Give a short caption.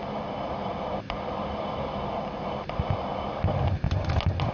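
Jet airliner cabin noise in flight, a steady rushing hiss that drops out briefly a few times. Scrapes and clicks of the camera being handled against the window run through it.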